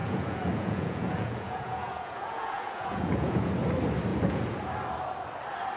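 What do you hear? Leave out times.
Basketball arena crowd noise, swelling and easing in waves, with a ball being dribbled on the hardwood court.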